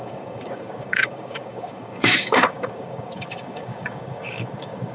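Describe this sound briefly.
Plastic laptop case being handled and turned over: scattered light clicks and knocks at irregular intervals.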